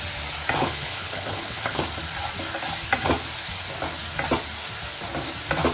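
Spiced onion-tomato masala sizzling in mustard oil in a non-stick kadai while a spatula stirs it, scraping the pan in irregular strokes about once a second over a steady frying hiss.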